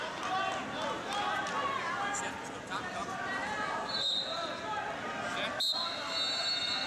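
Voices of coaches and spectators calling out in a large gymnasium during a wrestling bout, with a high steady tone sounding twice in the second half.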